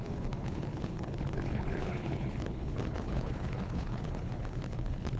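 Steady road and engine noise inside a car cruising at about 100 km/h, picked up by a dashcam in the cabin.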